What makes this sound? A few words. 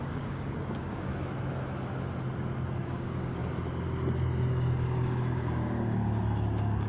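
car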